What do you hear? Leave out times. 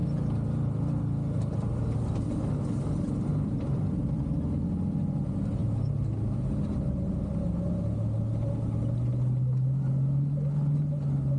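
A motor vehicle's engine running steadily, its low drone wavering a little up and down in pitch as the revs change.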